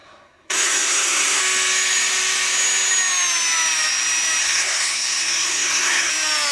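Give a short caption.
Dremel rotary tool with a wire brush polishing a cast aluminium skull.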